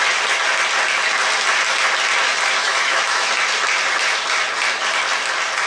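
Audience applauding, a dense steady patter of many hands clapping that begins to ease off slightly near the end.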